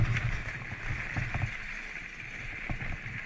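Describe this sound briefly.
Mountain bike riding down a rough trail: a steady rumble and rattle from the tyres and frame over the ground, with a constant high hiss.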